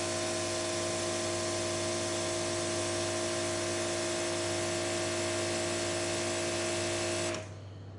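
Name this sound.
pressure washer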